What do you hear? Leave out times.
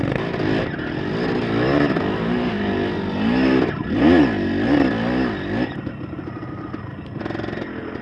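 Dirt bike engine, heard from the rider's helmet camera, revving up and down over and over as the throttle opens and closes through the gears, with wind on the microphone.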